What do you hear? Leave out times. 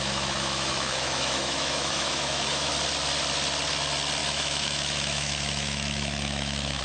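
Cessna 172 light plane's piston engine and propeller running steadily at low taxiing power as the aircraft rolls past close by.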